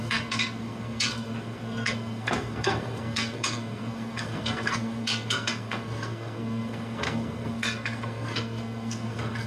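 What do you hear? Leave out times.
Irregular sharp metal-on-metal clinks and taps as a screwdriver and pry bar work at the rear axle sleeve of a Polaris Scrambler ATV, over a steady low hum.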